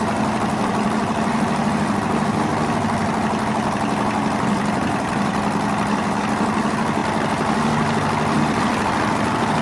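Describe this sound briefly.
Six-cylinder inline inverted air-cooled aero engine running steadily on a test stand, heard close to its short exhaust stacks.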